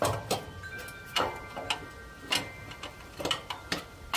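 Irregular sharp clicks and knocks of the air filter cover and housing of a Stanley petrol generator being handled and fitted back on, about eight in all, the loudest a little before the end.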